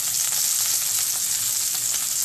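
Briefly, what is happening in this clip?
Salmon fillet searing in olive oil and butter in a cast iron skillet.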